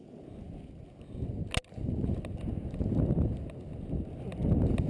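Snowboard sliding through soft snow: a low rushing rumble that swells and fades with the turns, mixed with wind buffeting the camera microphone. A single sharp knock comes about two seconds in.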